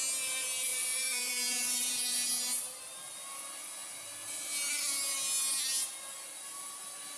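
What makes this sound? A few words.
wood planer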